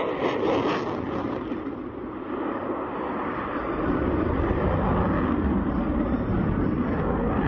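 Jet noise from an F-22 Raptor's twin F119 afterburning turbofans as it flies past overhead: a loud, continuous rushing rumble whose deep low end swells from about halfway through.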